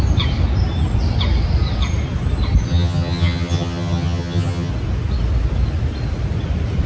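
Small birds chirping with quick, high, downward-sweeping calls, busiest in the first three seconds, over a steady low outdoor rumble. A single knock sounds about three seconds in.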